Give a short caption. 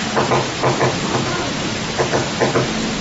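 Woodpecker pecking at wood: irregular sharp taps, often in quick groups of two to four, with short pauses between the groups.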